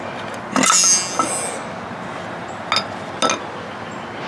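Steel-backed brake pads and the caliper clinking as the worn pads are pulled out of a truck's front brake caliper. One louder metallic clank with a short ringing tail comes about half a second in, then two sharp clicks about half a second apart near the middle.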